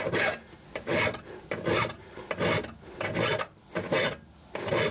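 A steel hand file is pushed across the teeth of a Japanese ryoba saw, making even rasping strokes a little more than once a second, about seven in all. The strokes sound real smooth: the sound of the filing changes as the tooth becomes sharp and smooth.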